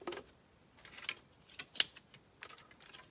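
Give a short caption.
Sticks and wood being handled and worked with a knife.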